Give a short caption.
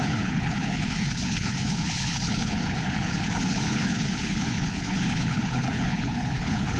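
Bamboo train (norry) running along the rails: a steady, loud engine drone mixed with the rattle of the platform and wheels on the track.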